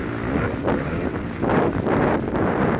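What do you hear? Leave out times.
Dirt bike engine revving hard, its pitch climbing and dropping off again and again, with wind rushing over the rider-mounted camera microphone.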